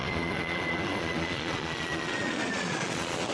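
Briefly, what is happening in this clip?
McDonnell Douglas MD-11 trijet on low final approach: jet engine noise building as it nears.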